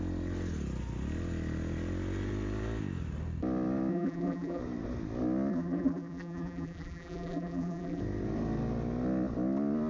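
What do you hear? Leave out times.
Dirt bike engines revving as the bikes ride off, the pitch climbing and dropping again and again as they rev up and shift.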